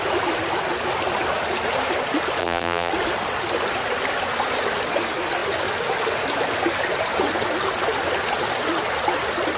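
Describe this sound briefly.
A steady rushing noise of flowing water, like a stream, with fine flickering detail and no pauses or changes.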